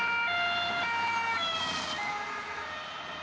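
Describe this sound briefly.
French two-tone emergency siren on a SAMU Volkswagen Sharan response car, alternating steadily between a high and a low tone on an emergency run.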